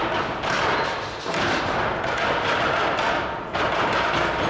Rijeka, Zamet, SportVenue, temporary sitting